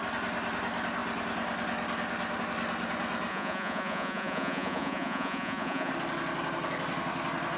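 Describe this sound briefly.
2014 Yamaha Bolt's air-cooled V-twin idling steadily through aftermarket Vance & Hines exhaust pipes.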